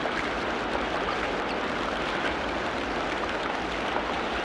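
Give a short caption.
A steady rush of running water, like a stream, even in loudness throughout, with a few faint, short, high notes here and there.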